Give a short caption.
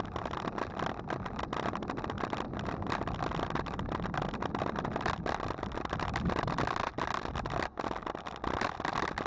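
Steady riding noise from a moving bicycle: tyres on the path and the bike and camera mount rattling, with many small clicks throughout.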